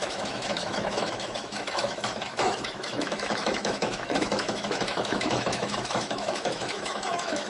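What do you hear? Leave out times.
Hand-cranked circular knitting machine running, its needles clattering in a rapid, steady stream of clicks as the cam ring goes round, with a few louder clacks along the way.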